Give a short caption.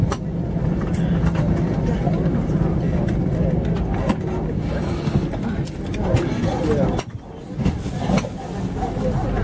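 Steady low hum of an Airbus A320's engines and cabin as the airliner taxis after landing.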